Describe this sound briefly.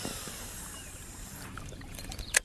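Baitcasting reel spool whirring as line pays out on a cast.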